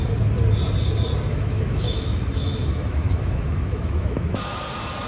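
Outdoor ambience with a low rumble and faint high chirping that comes and goes. About four and a half seconds in it cuts suddenly to a steady hiss with a faint thin whine.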